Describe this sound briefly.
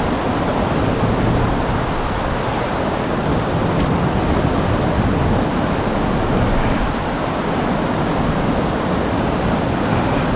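Steady rush of river water running over rapids, with wind buffeting the microphone.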